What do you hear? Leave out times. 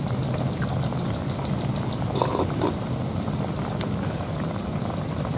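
Eating sounds.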